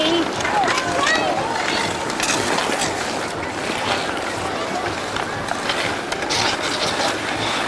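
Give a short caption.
Hockey sticks and ice skates on an outdoor rink: a steady scraping hiss of blades on ice under faint background voices.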